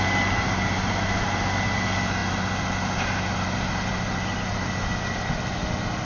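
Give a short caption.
Diesel engine of a loaded logging truck running steadily as the truck descends and drives away, growing slightly fainter.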